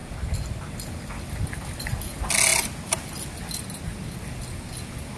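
A dog's collar tags jingling and clicking lightly as it trots back across the grass, with a short rustling burst about two seconds in, over a low steady rumble.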